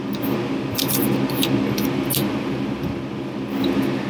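Small paper cut-outs being handled and snipped with scissors at a desk: a few short, crisp snips and rustles, the loudest a little past the middle.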